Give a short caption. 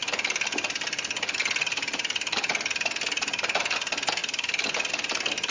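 Bicycle rear wheel's freewheel ratchet ticking fast and steadily as the wheel is turned by hand, its pawls clicking over the ratchet teeth.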